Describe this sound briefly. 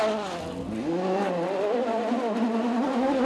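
Rally car engines revving hard as cars pass one after another on gravel stages, the pitch climbing and dropping through gear changes.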